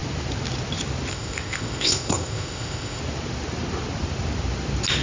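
Small plastic clicks from handling a Peripera Ink Gelato lip tint tube and its cap: a few faint ticks, then two sharp clicks about two seconds in and two more near the end.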